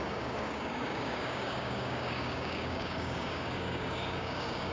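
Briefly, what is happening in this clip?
Diesel-hauled express train running toward the microphone, its engine and track noise growing louder.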